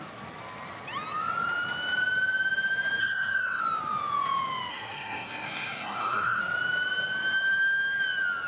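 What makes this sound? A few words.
siren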